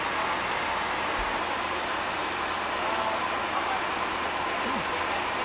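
Steady rushing noise of an airliner cabin in flight, the engine and airflow noise even throughout, with faint voices in the background.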